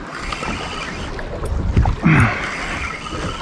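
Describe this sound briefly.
Wind buffeting the microphone and waves splashing against a small boat's hull on open, choppy sea. A low rumble runs throughout.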